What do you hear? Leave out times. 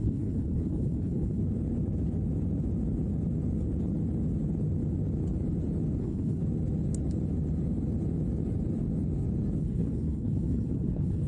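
Steady low roar of jet engines and rushing air heard inside an airliner cabin as the plane climbs after takeoff.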